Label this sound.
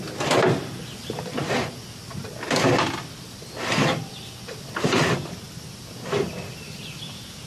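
UTV cargo bed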